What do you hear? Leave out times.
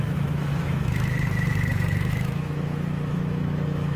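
Snowblower's Princess Auto replacement engine running steadily at idle, not yet throttled up. A high, thin squeal comes and goes several times over the engine.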